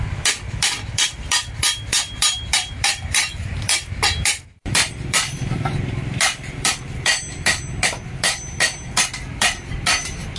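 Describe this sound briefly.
Hand hammer striking a steel hoe blade on a small stake anvil, forging it.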